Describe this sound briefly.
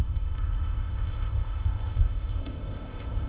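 Wind buffeting the microphone.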